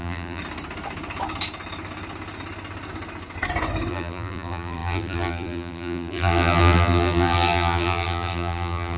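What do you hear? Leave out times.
Swaraj 744 FE tractor's three-cylinder diesel engine running under load as it pulls a tine cultivator through dry soil.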